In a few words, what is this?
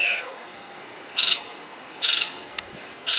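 parrot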